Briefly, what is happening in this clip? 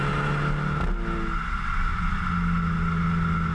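Exhaust of a 2014 VW GTI Mk6's turbocharged 2.0-litre four-cylinder through a Borla aftermarket exhaust, heard right at the tailpipe while driving.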